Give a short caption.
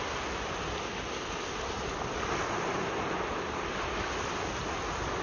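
Ocean surf: waves breaking and washing up the shore in a steady rush that swells gently and eases.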